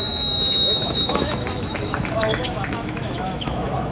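A referee's whistle blown in one long, steady blast of about two seconds, with players' voices and the knock of the ball on the court around it.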